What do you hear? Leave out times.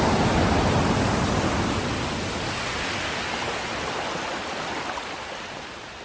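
Surf sound.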